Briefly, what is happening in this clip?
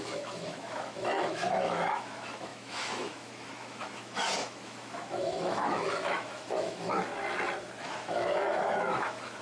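A cocker spaniel and a wolf–Akita mix play-fighting, growling in short, irregular bursts.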